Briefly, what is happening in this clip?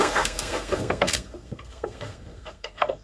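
Irregular light clicks and knocks of a hand tool working at a van's plastic front grille, working on seized screws behind it.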